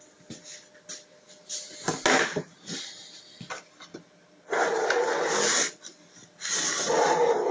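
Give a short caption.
Flatbed print table of a converted Epson WorkForce 30 printer being moved by hand on its rails.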